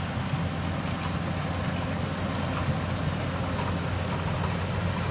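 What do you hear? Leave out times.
Yanmar YH850 rice combine harvester's diesel engine running steadily under load as it cuts rice, the threshing machinery adding a continuous rushing wash. It grows gradually louder as the machine draws near.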